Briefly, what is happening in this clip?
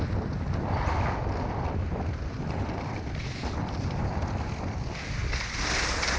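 Wind buffeting the microphone at speed, a steady low rumble, with the hiss of skis scraping over hard, icy snow swelling and fading as the skier is pulled along by a kite.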